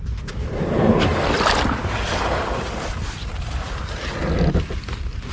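A loaded SeaBird Victory HV sea kayak being slid off a wooden jetty into the water, its hull swishing and scraping, loudest a second or two in with a second, smaller surge near the end. Wind rumbles on the microphone underneath.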